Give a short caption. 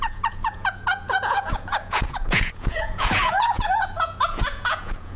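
Several women laughing hard together in quick, repeated high-pitched bursts of laughter.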